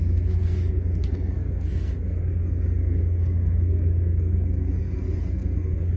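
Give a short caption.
Steady low mechanical hum, an unbroken rumble from running equipment, with a few faint light clicks.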